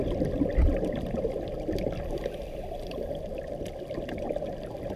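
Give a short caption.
Underwater sound picked up by a GoPro inside its waterproof housing: a steady, muffled rush of water with gurgling.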